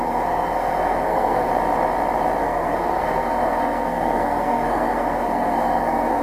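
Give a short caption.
Carrier Infinity variable-speed heat pump outdoor unit running steadily, compressor and condenser fan, in pump-down mode with the liquid line valve closed and suction pressure pulled down to about 17 psi.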